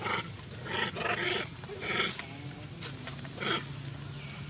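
Macaques squabbling, giving a string of short, harsh calls about twice a second.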